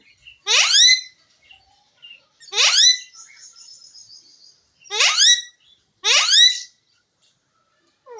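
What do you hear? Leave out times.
Ring-necked parrot calling loudly.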